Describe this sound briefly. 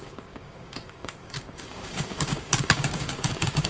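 A utility knife's blade slicing through packing tape along the seam of a cardboard box.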